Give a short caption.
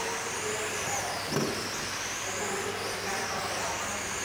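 Radio-controlled 1/10-scale sprint cars running on a dirt oval, their motors giving a high-pitched whine that rises and falls in pitch as they speed up down the straights and slow for the turns.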